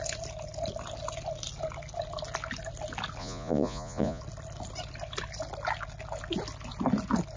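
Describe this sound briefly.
Water running and splashing.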